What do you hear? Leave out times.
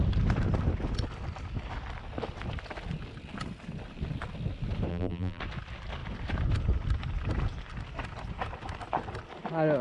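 Wind buffeting the microphone of a camera on an enduro mountain bike during a fast run down a dirt trail, with a loud, uneven rumble and scattered sharp knocks and rattles from the bike over the ground.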